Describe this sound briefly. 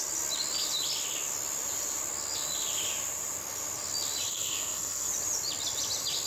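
Countryside ambience.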